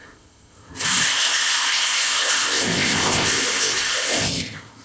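Bathroom tap running into a sink for about three and a half seconds, then turned off, followed by a few small knocks.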